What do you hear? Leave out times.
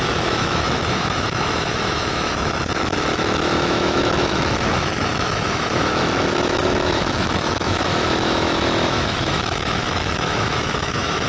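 Custom chopper motorcycle engine running under way.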